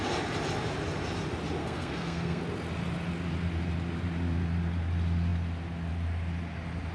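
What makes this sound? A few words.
jet airliner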